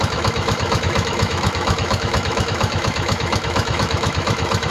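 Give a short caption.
Outrigger fishing boat's engine running steadily at idle, heard from on board, with no change in speed.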